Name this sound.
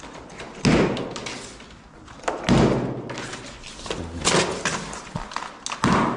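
cardboard box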